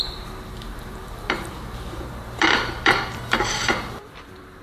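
A metal serving spatula clinking and scraping against a glass baking dish and a plate as a portion of shepherd pie is served, with several sharp clinks in the second half.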